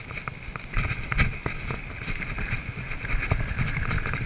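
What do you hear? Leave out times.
Mountain bike descending a bumpy dirt trail.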